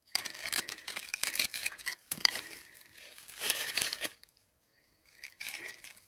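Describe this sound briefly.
A steel screwdriver scraping and prying at crumbly quartz-crystal rock and kaolin.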